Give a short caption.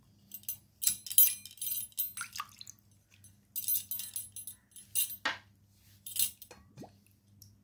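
Small clay pots being washed by hand in a steel basin of water: irregular splashes, drips and wet rubbing, with a few short, sharp knocks.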